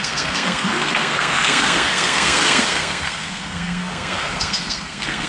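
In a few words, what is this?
ocean waves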